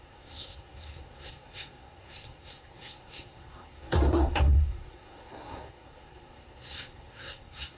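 Single-edge safety razor scraping through stubble and lather in short strokes, about nine in quick succession, then about five more near the end. About halfway there is a brief, louder knock.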